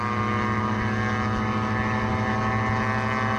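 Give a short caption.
Vespa largeframe scooter's two-stroke single-cylinder engine pulling under way, its pitch climbing slowly.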